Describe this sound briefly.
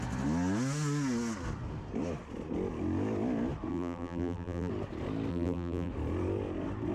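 On-board sound of a two-stroke hard enduro motorcycle engine under constant throttle work on rough climbing terrain. Its pitch rises and falls over and over as the rider blips and rolls the throttle.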